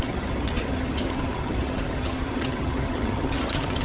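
Sheet of butcher paper rustling as it is handled and laid over a hat, a few short crisp rustles with the loudest cluster near the end, over a steady low hum.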